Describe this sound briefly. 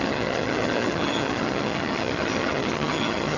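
Long intermodal freight train of double-stack container cars and truck-trailer cars rolling steadily past: a continuous rumble of steel wheels on rail with clicking as the wheels run over the rails.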